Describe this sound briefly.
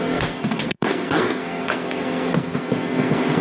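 Mallet blows nailing hardwood floorboards into place: a long run of sharp, irregular knocks, often several in quick succession.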